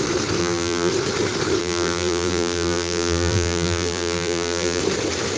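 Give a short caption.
Water jetting from a garden hose spray nozzle into a plastic bucket of syrup, a steady rushing churn as the jet stirs the mix.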